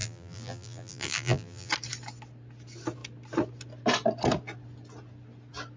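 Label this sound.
card packs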